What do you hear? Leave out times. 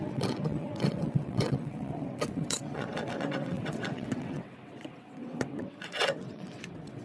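Threaded black iron gas pipe being screwed together and tightened with a wrench: scattered metal clicks, clinks and scraping of the tool against the pipe.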